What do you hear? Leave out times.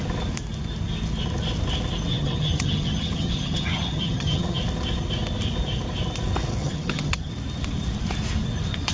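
Stone pestle pounding in a stone mortar.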